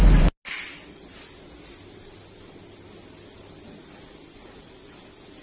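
A car interior's low rumble for about the first half second, cut off abruptly. Then a steady, high-pitched insect chorus that runs on unbroken.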